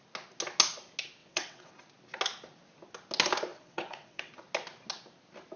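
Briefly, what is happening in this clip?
Thin clear plastic food tub being handled and pried open, its lid and sides crackling and popping in irregular sharp bursts.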